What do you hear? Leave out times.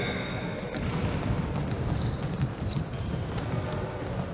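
Handball game sounds in a large echoing sports hall: a handball bouncing and slapping on the court and hands.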